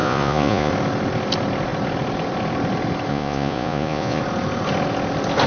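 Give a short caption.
John Deere 1-series sub-compact tractor's three-cylinder diesel engine running steadily while the front-loader grapple works a brush pile.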